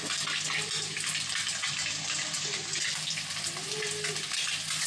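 Water with whole spices simmering in a steel cooking pot, a continuous fine crackling hiss of small bubbles over a low steady hum.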